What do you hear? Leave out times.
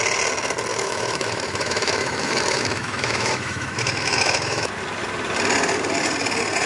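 A steel chisel scraping and cutting a wooden tray spinning on a lathe: a continuous rasping scrape that swells and eases as the tool works, over the running lathe.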